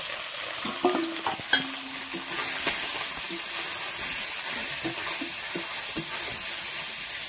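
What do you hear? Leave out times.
Pieces of catfish frying in hot oil in a steel kadai: a steady sizzle, with a metal spatula scraping and clicking against the pan as the pieces are turned.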